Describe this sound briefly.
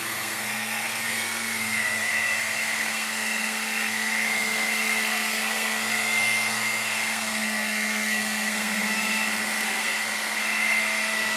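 Walkera HM 5G6-1 electric micro RC helicopter in flight: a steady high motor and rotor whine that wavers a little in pitch as it flies.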